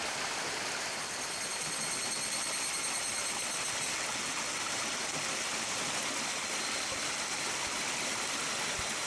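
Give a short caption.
Shallow mountain stream rushing over rocks, a steady full hiss of flowing water.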